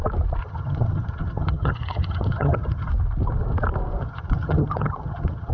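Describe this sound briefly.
Water sloshing and splashing around a stand-up paddleboard, with many short knocks and splashes, over a steady low rumble of wind on the microphone.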